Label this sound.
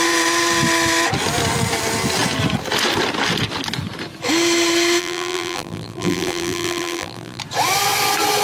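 RC excavator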